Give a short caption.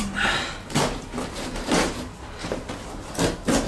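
Fringe trim being pulled off a fabric lampshade.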